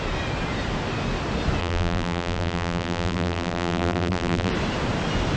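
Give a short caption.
Wind buffeting the microphone over the steady wash of sea surf breaking against rocks below a cliff.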